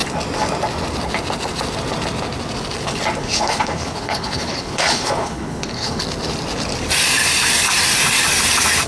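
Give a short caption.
Light scrapes and clicks of a hand tool working on a revolver cylinder.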